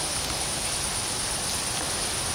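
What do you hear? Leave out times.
Steady ambient background noise with a constant high-pitched whine, like insects.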